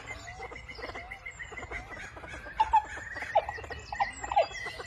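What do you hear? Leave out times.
Inca terns calling.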